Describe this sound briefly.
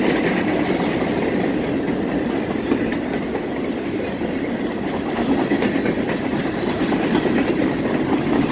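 Freight cars of a Norfolk Southern train rolling past at speed, a steady noise of steel wheels on rail with regular clicking.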